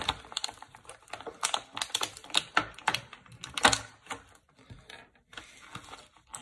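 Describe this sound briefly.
Action-figure packaging of plastic and cardboard being handled and pulled apart as the figure is freed from its box: dense rapid clicking and crackling in several stretches with short pauses.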